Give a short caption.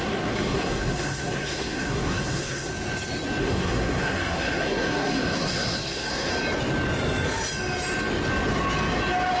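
Double-stack intermodal freight train's well cars rolling past, a steady rumble of steel wheels on rail with wheel flanges squealing in many short high-pitched tones.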